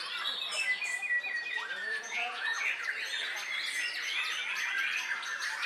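White-rumped shamas (murai batu) singing in a contest line-up: a dense, unbroken stream of fast whistles, trills and chattering notes from several caged birds at once. About half a second in, a quick run of evenly repeated notes stands out.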